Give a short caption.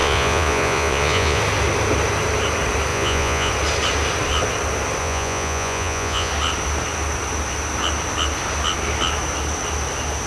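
Insects and frogs calling: one steady high-pitched insect trill, with short chirps scattered through it. Under them is a low rumble that slowly fades, a diesel locomotive moving off in the distance.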